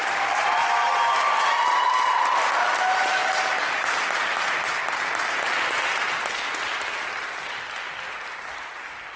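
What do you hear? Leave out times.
Audience applauding.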